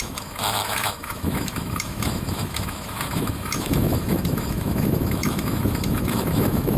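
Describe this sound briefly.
Wind buffeting the microphone of a handlebar-mounted action camera on a moving bicycle, with the bike and camera mount rattling and clicking over the bridge walkway's joints and plates.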